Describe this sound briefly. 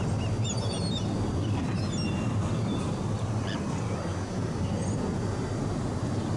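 Outdoor waterside ambience: birds call now and then over a steady low rumble.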